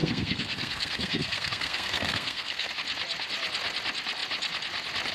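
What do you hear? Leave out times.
Kolecer, a Sundanese wind propeller on a tall pole, spinning in the wind with a steady, rapid rattling whirr: the 'thunder' sound it is built to make. A few short low thumps come through over it.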